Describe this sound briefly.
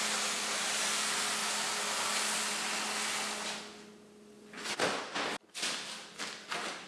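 Plastic wrapping on a rolled rug rustling steadily as it is carried.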